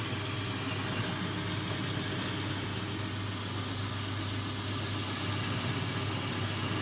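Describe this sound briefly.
Boxford Model A lathe running steadily with a spinning stainless steel bar in the chuck while a parting tool cuts it off: a constant low motor hum under a hissing, scraping cutting noise.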